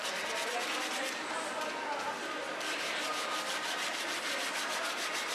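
Shoe-cleaning brush scrubbing a white sneaker's upper in rapid back-and-forth strokes, easing off briefly about one and a half seconds in and then resuming.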